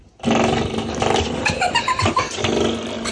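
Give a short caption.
Puppy play-growling while worrying a doorstop.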